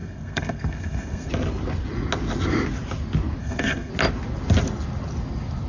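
Scattered small clicks and taps of watchmaker's tools against the parts of a mechanical watch during disassembly, the sharpest about four seconds in.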